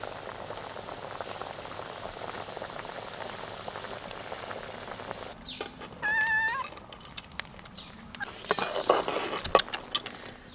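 Water boiling hard in a pan of quail eggs over a wood fire, a steady bubbling for the first half. About six seconds in comes a short, wavering high call, and near the end a flurry of knocks and rustling.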